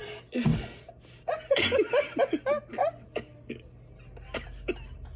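Laughter: breathy laughing, then a run of quick, high ha-ha-ha pulses about one and a half seconds in, fading into softer chuckles. Two sharp knocks sound near the start.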